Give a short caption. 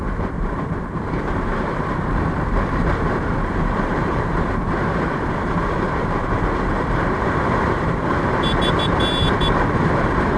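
Steady wind rush and engine and road noise from riding a two-wheeler at speed.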